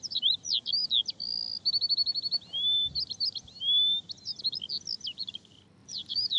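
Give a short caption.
Small songbirds chirping and trilling in quick high-pitched phrases.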